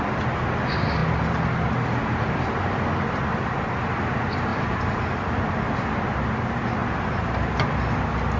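Steady outdoor background rumble and hiss, with a few faint clicks.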